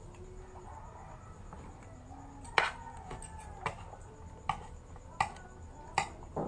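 A spoon clinking against a metal plate five times, about a second apart, the first the loudest, with a softer knock near the end. A faint high, steady chirping runs underneath, like crickets.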